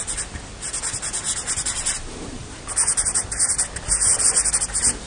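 Pen strokes scratching across a writing surface, in four bursts of quick strokes with short pauses between them.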